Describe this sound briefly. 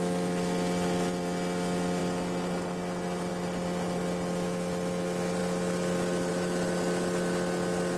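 Motorboat engine running steadily, heard from aboard the boat as a constant engine hum over water and wind noise.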